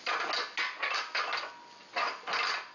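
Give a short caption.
Metal parts of an English wheel being handled and adjusted around its lower anvil, clinking and clattering in several short bursts with a faint metallic ring.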